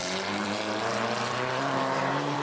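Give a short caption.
Autocross race car's engine revving under hard acceleration on a dirt track. Its pitch rises and falls with gear changes.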